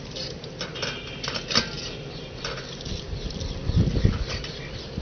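Hand pump being worked, with scattered clicks and knocks from its handle and the patter of water running over a hand onto the ground. A few low thumps come about four seconds in.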